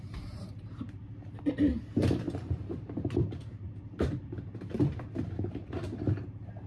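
Small plastic toys clattering and knocking together as a hand rummages through a pile of them, with irregular clicks and knocks.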